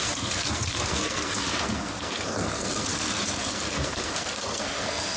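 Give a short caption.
Shark cordless stick vacuum running through its bare wand on carpet, sucking up small plastic pieces that rattle and click as they fly up the tube.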